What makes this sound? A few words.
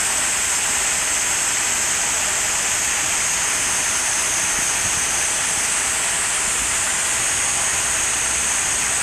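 small waterfall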